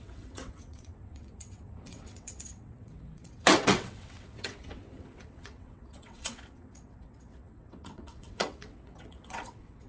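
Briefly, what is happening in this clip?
Scattered light metallic clicks and clinks of hand tools and bolts being handled.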